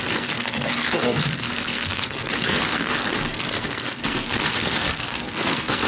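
Clear plastic packaging bag crinkling and rustling as a red iPad mini case is pulled out of it, in an irregular run of crackles.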